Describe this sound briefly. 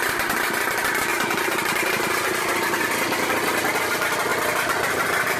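Johnson POLR-15 22 hp outboard's two-cylinder two-stroke engine running steadily.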